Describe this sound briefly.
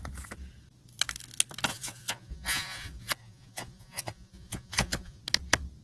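Sheets of printed paper handled close up.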